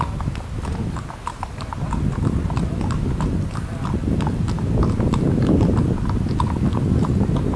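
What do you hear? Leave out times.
Horses walking on concrete.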